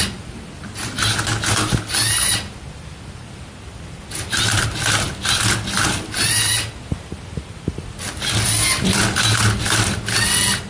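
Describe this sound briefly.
LEGO Mindstorms EV3 MindCub3r robot turning and flipping a Rubik's cube: the servo motors whir and the plastic gears, arms and cube click.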